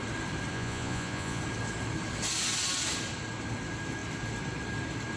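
Workshop machinery noise: a steady hum with a thin high whine running through it. About two and a half seconds in comes a loud burst of hiss lasting under a second.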